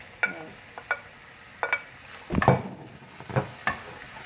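Wooden spoon knocking and scraping against a plate and a frying pan as chopped tomato is pushed into the pan and stirred with chicken and vegetables, over a faint frying sizzle. A string of sharp knocks, the loudest a little past halfway.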